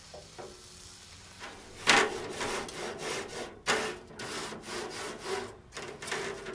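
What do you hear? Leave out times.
Grill-cleaning scrubber scraping back and forth across a steel smoker cooking grate.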